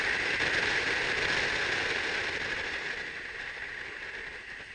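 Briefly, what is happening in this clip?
Wind and road noise rushing over a camera mounted outside a moving 1962 Triumph Herald 1200, with the car's small four-cylinder engine faintly heard rising in pitch several times as it pulls away through the gears. A few sharp clicks.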